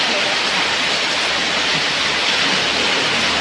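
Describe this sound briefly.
Steady rain falling, an even hiss.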